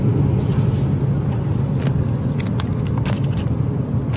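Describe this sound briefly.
Steady low rumble of a moving vehicle, with light clicks and ticks scattered through it.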